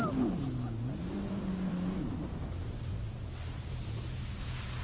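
Jet ski engine running at speed, its pitch falling and rising as the throttle is eased and opened, over a steady rush of spray and wind.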